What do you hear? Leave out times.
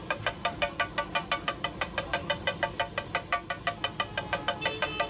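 Metal spatula striking and scraping a large flat iron griddle as tomatoes and capsicum are chopped and stirred in butter.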